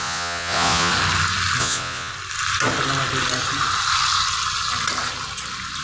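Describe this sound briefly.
Chicken curry sizzling in a metal kadai as it is stirred with a steel spatula, with a few sharp clinks of the spatula against the pan.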